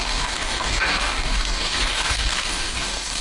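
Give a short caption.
Chicken drumsticks in batter sizzling and crackling steadily in the hot oil of an electric deep fryer, with the lid open.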